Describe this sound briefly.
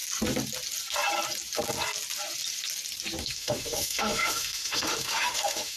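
Chicken pieces sizzling in oil in a nonstick frying pan.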